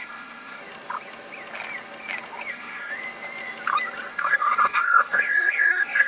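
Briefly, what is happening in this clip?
Spiny-cheeked honeyeater calling.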